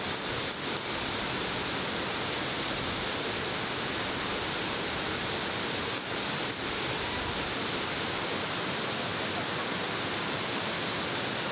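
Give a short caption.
Waterfall running loud and steady: a continuous rush of falling water.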